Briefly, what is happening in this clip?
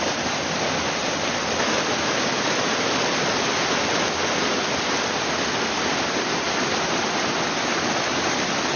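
Floodwater rushing past in a loud, steady, unbroken wash of water noise.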